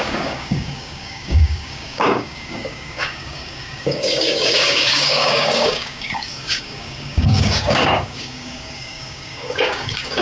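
Buttermilk pouring and splashing out of a clay churn into a plastic basin, in two spells, with a few sharp knocks and thumps of the pot and bowls in between.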